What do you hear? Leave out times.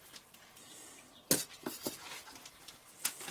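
Plastic squeeze bottle of mayonnaise being squeezed over a steel bowl: irregular sputters and clicks as sauce and air spurt out of the nozzle, with the bottle being handled in between.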